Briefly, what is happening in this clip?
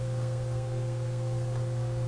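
Steady electrical hum made of a few fixed low tones, unchanging throughout, with no other sound.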